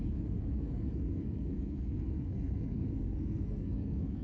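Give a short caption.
Steady low rumble of an Airbus A320-214's CFM56 turbofan engines and airflow, heard inside the cabin beside the wing during the approach to landing.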